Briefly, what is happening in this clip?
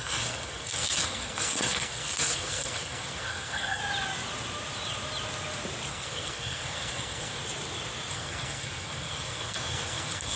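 Crackling and rustling of dry leaf litter under someone moving about.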